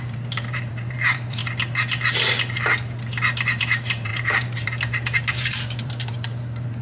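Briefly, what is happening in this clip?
A metal telescoping magnetic pickup tool scraping and clicking against the inside of a motorcycle's oil pan as it is worked around to sweep for metal debris.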